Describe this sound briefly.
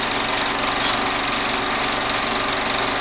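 A small machine running with a steady whirr and hum, broken by a few sharp clicks.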